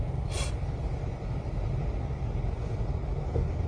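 Car cabin noise while driving: a steady low engine and road rumble, with a brief hiss about half a second in.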